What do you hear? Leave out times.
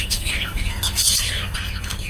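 Caged budgerigars chirping and chattering in quick runs of short, high chirps, over a steady low hum.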